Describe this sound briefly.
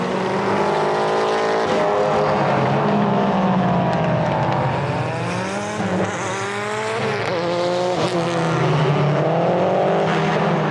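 Subaru Legacy RS Group A rally car's 2.0-litre turbocharged flat-four boxer engine pulling hard, its revs rising in repeated climbs and dropping back at gear changes and lift-offs.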